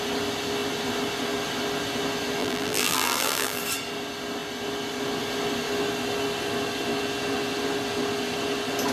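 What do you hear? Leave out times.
Table saw running with a steady hum.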